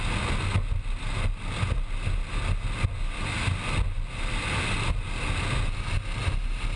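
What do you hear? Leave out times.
High-performance offshore powerboat running at speed: its engine noise mixed with rushing wind and water, loud and continuous.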